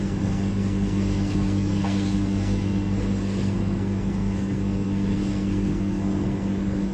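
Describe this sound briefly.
Steady low machine hum of kitchen equipment, with a few faint knife strokes as a half-frozen tuna loin is sliced on a cutting board.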